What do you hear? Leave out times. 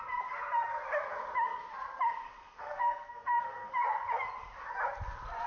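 A pack of deer hounds baying on the chase.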